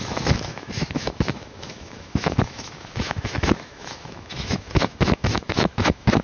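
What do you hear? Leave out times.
Fingertips tapping, touching and rubbing directly on a phone close to its microphone: irregular clusters of soft, crisp taps and scratchy touches.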